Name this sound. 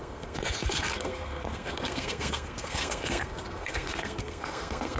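footsteps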